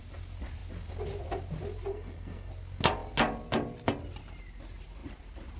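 Four sharp knocks with a short ring, about three a second, on the bodywork of a JCB 3DX backhoe loader as it is wiped down, over a low steady hum.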